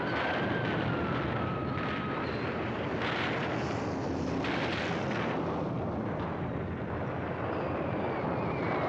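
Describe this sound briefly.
Air raid.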